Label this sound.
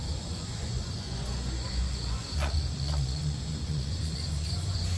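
insects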